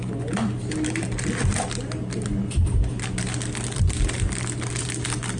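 Crinkling and crackling of packaging being handled, as a cornbread-mix package is opened, with a few soft low thumps about two, three and four seconds in.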